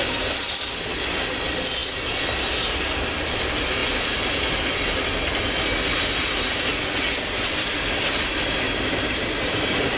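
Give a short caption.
Freight train tank cars rolling past on steel wheels, a steady rumble with wheel clatter over the rail joints.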